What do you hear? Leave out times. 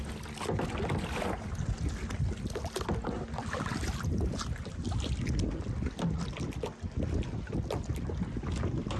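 Canoe being paddled through choppy, windy water: irregular paddle strokes and splashes of waves against the hull, with wind buffeting the microphone. A few sharper knocks or splashes stand out.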